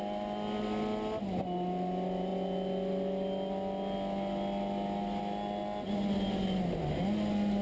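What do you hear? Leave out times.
Abarth 1000 TC's rear-mounted four-cylinder engine at racing speed, heard from inside the cabin. Its pitch sinks and climbs through the corners, holds steady on the straights, and dips sharply a few times at gear changes.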